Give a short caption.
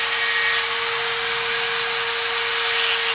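Handheld electric angle grinder running steadily with a constant whine.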